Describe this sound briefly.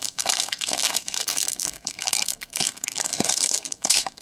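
Shiny foil wrapper of an SPX hockey card pack crinkling and tearing as it is ripped open by hand.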